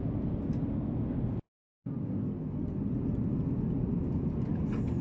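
Steady cabin noise of a jet airliner in flight: a low, even rush of engines and airflow heard from a passenger seat. It cuts out completely for under half a second a little before two seconds in, then resumes.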